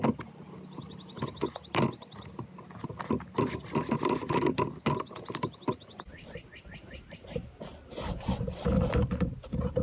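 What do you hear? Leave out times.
A flat shoelace being pulled out through the eyelets of a canvas sneaker: several short rasping pulls, mixed with clicks and knocks as the shoe is handled.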